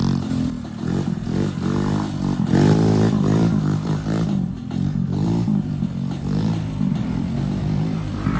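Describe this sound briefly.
Small motorbike engine revving hard and being ridden on the throttle, its pitch rising and falling again and again in quick blips.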